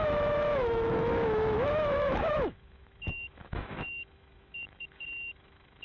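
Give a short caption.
Kylin 210 FPV racing quadcopter's motors whining loudly, the pitch rising and falling with throttle.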